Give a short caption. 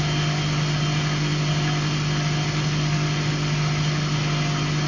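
AEG Lavamat 50435 front-loading washing machine in its interim spin, the drum motor running at a steady speed with an even, unchanging hum.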